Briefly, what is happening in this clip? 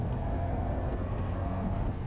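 A small convertible's engine revved hard and shifted as the car is driven fast, with wind and road noise in the open cockpit. Tires squeal in several bursts through the corners.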